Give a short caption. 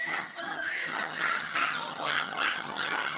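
A troop of Japanese macaques screaming during a fight: many shrill, overlapping calls that rise and fall in pitch, one after another.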